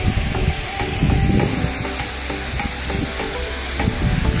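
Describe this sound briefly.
Steady rushing hiss of a mountain waterfall.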